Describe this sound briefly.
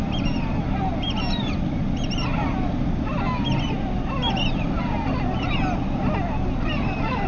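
Many birds calling at once.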